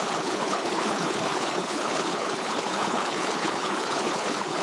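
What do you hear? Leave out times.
Rocky mountain stream running over boulders in small cascades: a steady rush and splash of water.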